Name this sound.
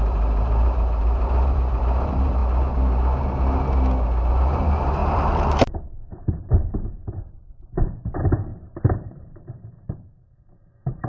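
truck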